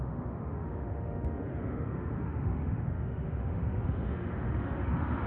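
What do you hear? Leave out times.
Boeing 737-700 jet on final approach, its CFM56-7B turbofan engines growing steadily louder as it comes in low overhead.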